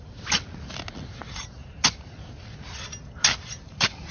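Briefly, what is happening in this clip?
Long-handled steel ice chipper chopping into hard-packed, crusted snow: about five sharp strikes at uneven intervals. The snow has hardened from being left too long after it fell.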